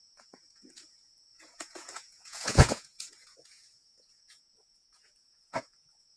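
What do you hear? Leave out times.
Oil palm harvesting with a long-poled dodos chisel.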